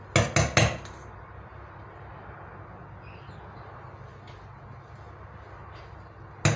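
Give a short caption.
Kitchen utensil knocking against mixing bowls, a stainless steel bowl and a glass one.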